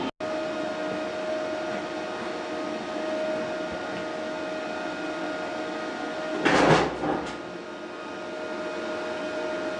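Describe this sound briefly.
Steady hum of the Parkside PMSG 200 A2 welder.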